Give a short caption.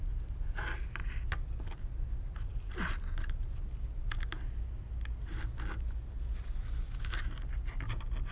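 A pry tool scraping and clicking along the edge of an iPhone 6s Plus, slicing through the display adhesive to pry the cracked screen free. The sound is irregular short scratches and sharp clicks over a low steady hum.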